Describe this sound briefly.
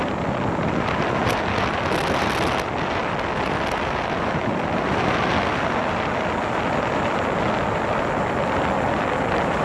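Motorcycle riding at a steady pace: loud, steady wind rushing over the microphone, with the engine's note faintly underneath, drifting slowly up and down in pitch.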